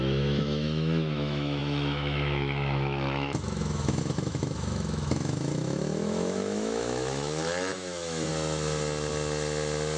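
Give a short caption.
Speedway motorcycle's single-cylinder engine revving as it laps the track, its pitch rising and falling.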